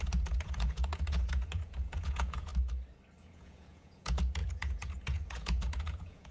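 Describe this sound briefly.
Typing on a computer keyboard.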